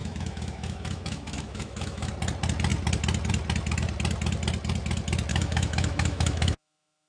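Motorcycle engine running under throttle, a rapid even popping of firing strokes that grows louder about two and a half seconds in, then cuts off abruptly.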